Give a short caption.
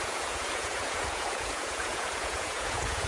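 Small creek running steadily over rocks, with wind buffeting the microphone now and then.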